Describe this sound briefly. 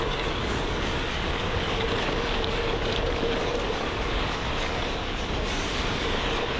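Wind rushing over an action camera's microphone, mixed with the rumble of 38 mm Panaracer GravelKing SS tyres rolling over a dirt and gravel forest trail on a gravel bike: a steady, loud rush with a faint steady hum underneath.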